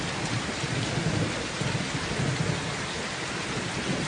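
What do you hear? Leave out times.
Heavy rain pouring steadily in a thunderstorm, with low rolls of thunder rumbling in and out several times.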